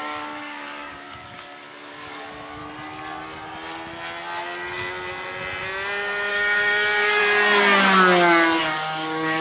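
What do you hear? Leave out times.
Evolution 15cc two-stroke gasoline engine with a 13x6 propeller, droning steadily in a Hangar 9 Ultra Stick RC plane in flight.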